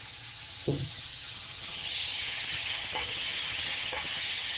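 Dry-cured streaky bacon sizzling in a hot frying pan as its fat renders out, stirred and scraped around with a metal spoon, with a few light clinks. A dull knock about a second in; the sizzling grows louder after about two seconds.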